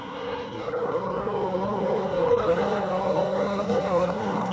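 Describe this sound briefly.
Rally cars driving at speed on a gravel stage, engines revving up and down through the gears as they approach and pass.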